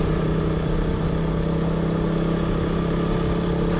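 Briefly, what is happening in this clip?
Motorcycle engine running on the road at a steady pace, over a low rumble of wind.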